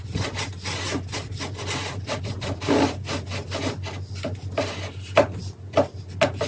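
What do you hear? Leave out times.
Binding twine being wound by hand onto a cricket bat handle: faint, irregular small rubs and ticks as the twine is pulled tight over the handle.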